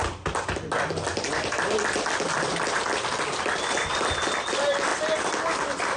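A small group clapping together. The clapping starts just after the beginning and keeps on, with voices faintly under it.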